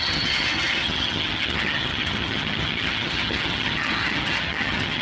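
Freight train of covered hopper cars rolling past: steady wheel-on-rail noise over a low rumble, with a few sharp clicks as wheels cross rail joints.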